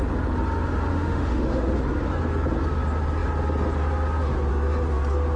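Monster truck's engine running steadily while driving, heard from inside the cab, with a deep, even rumble.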